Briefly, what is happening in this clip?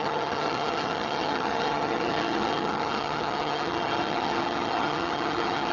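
Plastic granule-making extruder line running steadily: a continuous machine drone with several steady hum tones.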